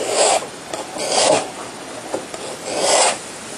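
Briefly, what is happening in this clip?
Palette knife scraping and spreading paint across a canvas in a series of short, irregular rasping strokes.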